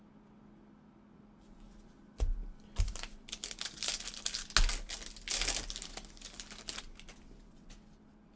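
Crinkling and tearing of trading-card pack wrapping and card sleeves being handled, starting about two and a half seconds in with a few sharp knocks against the table, busiest for about four seconds and then thinning out.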